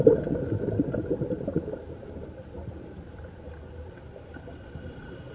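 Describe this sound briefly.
Scuba regulator breathing, heard underwater.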